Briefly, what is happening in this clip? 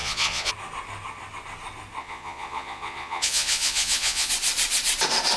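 A hand file rasping back and forth over a walnut knife handle clamped in a bench vise, in quick repeated strokes, with a few abrupt cuts between takes.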